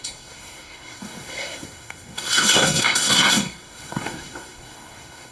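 A stainless steel dog bowl set down on a hardwood floor, clattering and ringing for about a second, starting about two seconds in.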